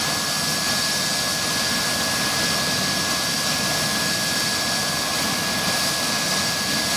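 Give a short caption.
Eurocopter EC135-P2 helicopter running steadily, its twin Pratt & Whitney PW206B2 turboshaft engines giving a constant rushing noise with a steady high-pitched turbine whine on top.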